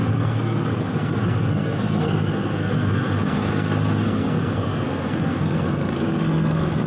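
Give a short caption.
Steady road traffic: jeepneys, cars and motorcycles driving past, a continuous mix of engine hum and tyre noise.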